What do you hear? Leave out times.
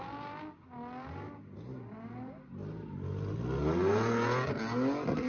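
A Pontiac G8's engine revving hard over and over, its pitch climbing and dropping in long sweeps, with tires squealing as the car slides.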